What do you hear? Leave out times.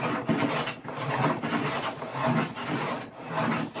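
Hand rebate plane cutting a rebate along cherry picture-frame stock in quick back-and-forth strokes.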